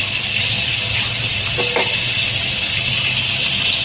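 Flour-coated chicken pieces deep-frying in hot oil in a wok: a steady sizzling hiss, with one short tap about halfway through.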